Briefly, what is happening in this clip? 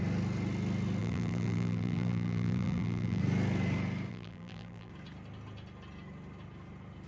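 Honda portable inverter generator running with a steady hum.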